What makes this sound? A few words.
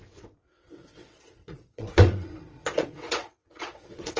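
tools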